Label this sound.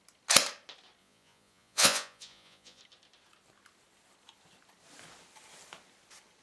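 airsoft pistol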